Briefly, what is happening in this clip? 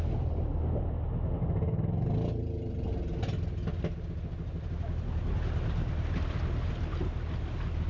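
Engine of an outrigger fishing boat running steadily while underway, a low drone under the rush of wind and water.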